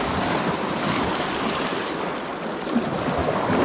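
Steady rush of sea waves at the shore, with wind buffeting the microphone.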